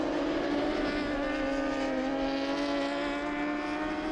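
A pack of superbike racing motorcycles at speed, their engines giving a steady, layered note of several pitches at once.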